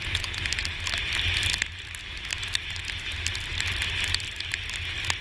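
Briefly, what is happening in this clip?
Steady hiss of heavy rain and tyre spray on a wet road over a low wind rumble, heard from a camera on a moving Yamaha T-Max 530 scooter.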